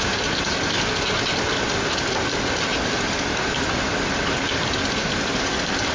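Small animals eating chopped raw meat from a dish: faint, irregular wet clicks of chewing and nibbling over a steady hiss.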